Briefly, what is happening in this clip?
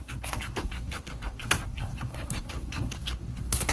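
Guinea pigs chewing diced raw red and yellow bell pepper: quiet, crisp crunching in quick runs of clicks, with short pauses between bites.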